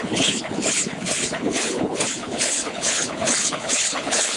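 Steam locomotive working hard, its exhaust chuffing in an even rhythm of about three to four beats a second, with steam hissing.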